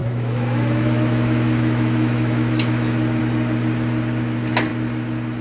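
Steady low electrical hum of a running appliance motor or fan, with two faint clicks, one a little past halfway and one near the end.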